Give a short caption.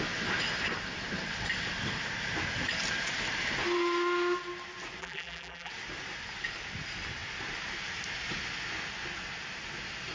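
LMS 8F 2-8-0 steam locomotive moving slowly through the yard, with a run of metallic clanks and knocks over a steady hiss of steam.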